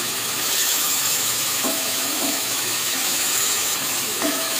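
Eggs sizzling as they fry in hot oil in a pot, stirred and pushed about with a wooden spatula. The sizzle is a steady hiss.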